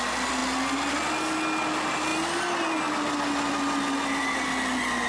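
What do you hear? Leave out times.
Diesel garbage truck idling, with a few knocks as cans are banged into the front hopper.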